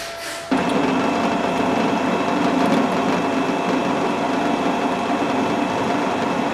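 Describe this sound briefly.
A few sharp, ringing taps of a hammer on a punch held against a steel pommel on an anvil.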